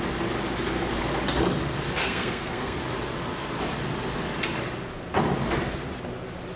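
Steady hum of bakery production machinery, with several sharp knocks and clatters of work being done, the loudest about five and a half seconds in.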